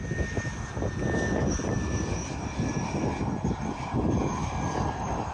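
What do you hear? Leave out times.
F-16 fighter jet's engine running at low power as the jet rolls out along the runway after touchdown.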